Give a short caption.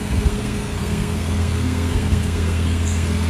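A low steady hum.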